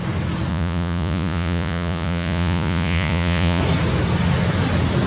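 Wind buffeting the camera microphone: a steady, rough rumble with a hiss over it that grows slightly louder toward the end.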